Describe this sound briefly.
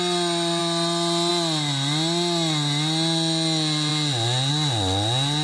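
Stihl two-stroke chainsaw running hard through a cut in a tree.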